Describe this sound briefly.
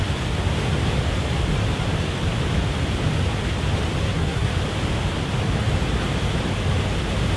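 A waterfall plunging into a churning pool: a steady, unbroken rush of falling water.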